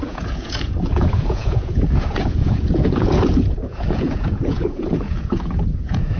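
Wind buffeting the microphone out on the water, an uneven low rumble rising and falling, with scattered knocks and rustles as a caught snapper is handled for measuring.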